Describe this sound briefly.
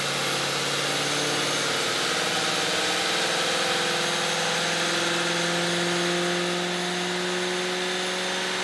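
2018 Camaro SS's 6.2-litre LT1 V8 running on a chassis dyno, breathing through long-tube headers, an X-pipe and the stock NPP exhaust.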